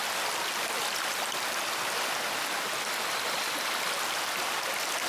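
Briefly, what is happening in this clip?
Steady rushing of running water, even in level.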